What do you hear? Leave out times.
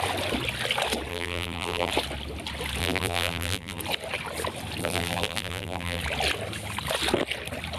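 Someone wading through deep floodwater, the water sloshing and swishing around the legs with each step.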